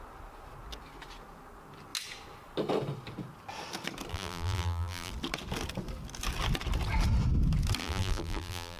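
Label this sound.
pistol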